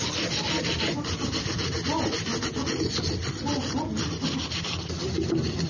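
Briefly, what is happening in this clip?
A screwdriver tip scraping rust and caked grime off a rusty metal gearbox housing, in irregular scratchy strokes with a few sharp clicks of metal on metal.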